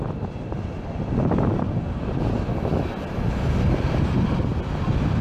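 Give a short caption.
Freight train of sliding-wall covered wagons and tank-container wagons rolling past close by: a steady rumble and uneven clatter of steel wheels on the rails.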